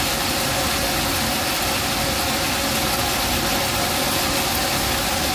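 Steady hiss of bean sprouts and sauce simmering in a frying pan on an electric cooktop, over a faint, even hum.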